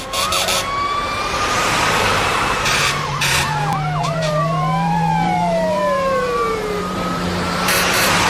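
Fire engine siren wailing in long rising and falling sweeps, with a few quick whooping arcs near the middle, over a steady low engine drone.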